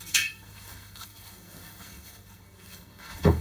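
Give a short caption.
A silicone caulking gun being loaded and handled.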